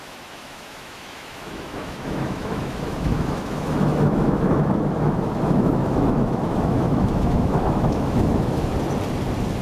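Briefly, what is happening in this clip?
Steady rain hiss.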